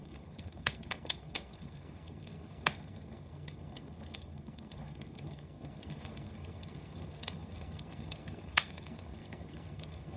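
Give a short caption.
Wood fire burning down to glowing embers, crackling with scattered sharp pops, a dozen or so spread irregularly, over a faint low steady hum.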